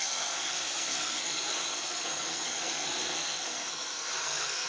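Cordless 21-volt mini chainsaw running steadily, its electric motor and chain cutting into a small wooden post.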